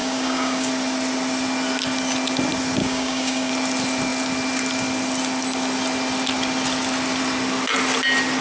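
A steady machine hum holding one unchanging tone. Near the end come two sharp knocks about a third of a second apart as a hand and an infrared thermometer are pressed against a stainless steel pipe.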